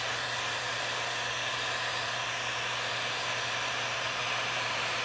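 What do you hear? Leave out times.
Electric heat gun running steadily, blowing hot air to shrink heat-shrink tubing over a wire end.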